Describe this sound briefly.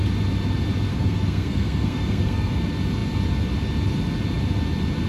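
Boeing 757-300 cabin noise on the ground with the jet engines at idle: a steady low rumble under an even whine held at a few fixed pitches.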